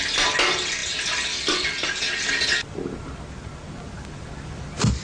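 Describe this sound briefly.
Water running from a tap into a sink as hands are washed, with a few splashes and clatters.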